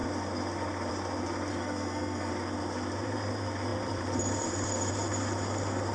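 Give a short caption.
Metal-turning lathe running steadily with a low motor hum while a cutting tool machines the rim of a small model steam engine's flywheel.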